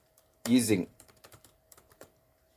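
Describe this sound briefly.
Typing on a computer keyboard.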